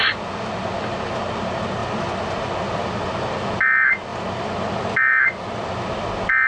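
Emergency Alert System end-of-message tones played through a clock radio's speaker: three short, identical bursts of warbling data tone about 1.3 seconds apart, marking the end of the Flash Flood Warning broadcast. A hiss cuts off under half a second in, before the first burst.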